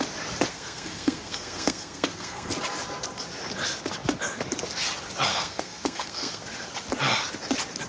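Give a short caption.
Hard breathing and panting from exertion during a medicine-ball drill.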